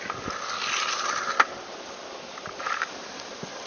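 Camping gear handled by hand: a scraping, rustling pull of about a second that ends in a sharp click, then a shorter scrape a little after two and a half seconds in.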